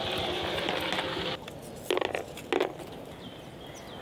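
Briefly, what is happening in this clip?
A hammer knocking on peanut shells against a wooden board.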